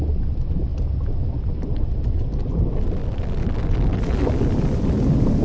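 An erupting volcano's crater vent rumbling: a loud, steady deep roar with a few faint crackling ticks, and a brighter hiss joining about two and a half seconds in.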